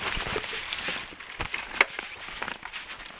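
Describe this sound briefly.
ICE Adventure recumbent trike riding over a rough dirt and leaf-litter trail: tyre rolling noise with frequent irregular rattles and knocks from the frame and chain as it jolts over bumps.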